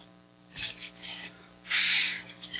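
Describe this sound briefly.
Handling noises on a workbench.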